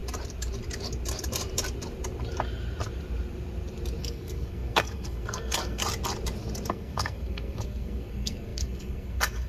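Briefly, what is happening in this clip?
Small, irregular clicks and ticks of a precision pentalobe screwdriver turning and seating tiny screws in a MacBook Pro's aluminium bottom cover, over a faint low hum.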